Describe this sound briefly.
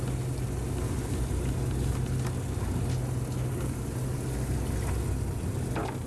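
Fishing boat's engine running with a steady low hum, under a constant even hiss.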